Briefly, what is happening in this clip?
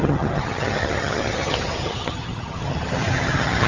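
Electric drive motor and gears of an RC4WD Beast 2 6x6 RC truck whirring in spells that rise and fall as it is driven, with its plastic plow blade scraping and shoving snow across pavement. A few louder knocks stand out.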